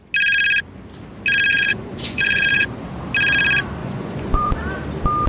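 Mobile phone ringtone: five short, trilling rings about once a second, followed by two short single-pitch beeps near the end.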